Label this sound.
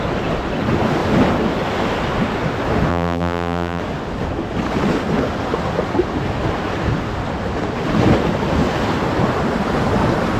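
wind and waves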